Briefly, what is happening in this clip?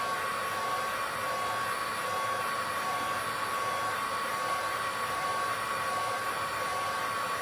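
Hot air gun running steadily, a rush of blown air with a steady whine, heating freshly painted silver conductive paint on a rubber keypad to drive off the solvent.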